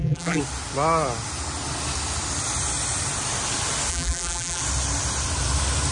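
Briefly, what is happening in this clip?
Hose nozzle spraying a jet of water onto a tractor's bodywork and wheels.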